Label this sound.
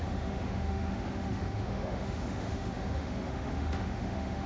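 kitchen equipment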